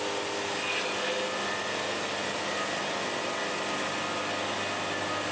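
Portable band sawmill running steadily, its band blade sawing through a rainbow poplar log with an even, unbroken whir.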